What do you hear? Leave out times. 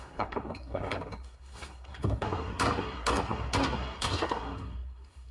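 Hammer blows on a steel drift punch, driving the old wooden handle remnant out of a resin-filled axe eye.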